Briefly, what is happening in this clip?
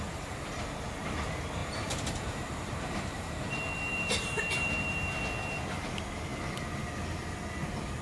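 Chicago 'L' train car running along elevated track, heard from inside: a steady low rumble with a wavering high whine over it and a few sharp clicks.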